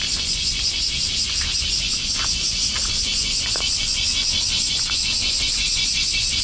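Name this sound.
cicadas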